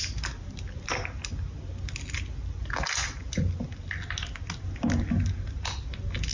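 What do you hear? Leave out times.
Soaked, mushy Palmolive bar soap being squeezed and crumbled by hand in a tub of soapy water, giving soft wet crunching and crackling.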